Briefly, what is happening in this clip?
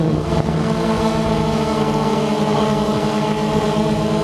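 DJI Phantom 2 quadcopter's propellers and electric motors whining steadily in flight.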